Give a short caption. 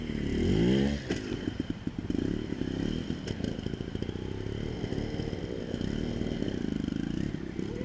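Trials motorcycle engine blipping and revving as the bike climbs over rocks.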